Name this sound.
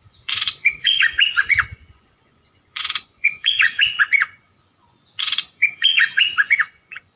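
bulbul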